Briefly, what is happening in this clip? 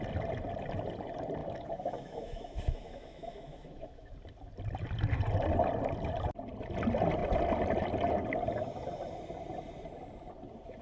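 Scuba diver breathing through a regulator underwater.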